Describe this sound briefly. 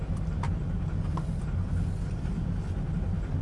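Steady low drone of a small boat's engine, with a few faint knocks and clatters.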